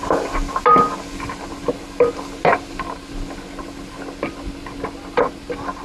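A wooden spoon stirring diced carrots in a pot: irregular knocks and scrapes of the spoon against the pot, the loudest about half a second in, over a faint steady hum.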